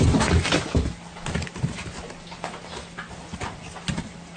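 Rustling and quick thumps of a kitten scrambling through dry straw and cardboard, loudest during the first second, then only a few faint scattered rustles.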